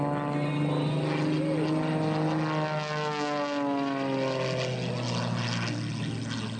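Super Chipmunk aerobatic plane's piston engine and propeller droning in flight, its pitch sliding down a little between about two and a half and four and a half seconds in.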